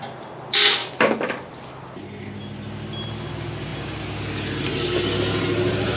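Two loud clanks of the steel smoker's parts being handled, about half a second apart, a little over half a second in. Then a motor vehicle's engine hum that grows steadily louder.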